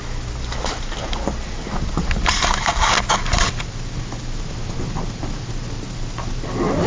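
Handling noise from a packed suitcase and the camera being moved: soft rustling, then a quick run of sharp clicks and knocks about two to three seconds in.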